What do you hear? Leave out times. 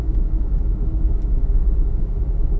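Steady low rumble of an Amtrak passenger train car rolling along the rails, heard from inside the car.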